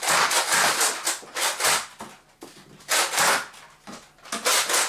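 Nerf Modulus Tri-Strike dart blaster slam-firing: the priming slide is racked again and again with the trigger held, so it fires a dart on each stroke. Several sharp clacking shots come in quick groups with short pauses between them.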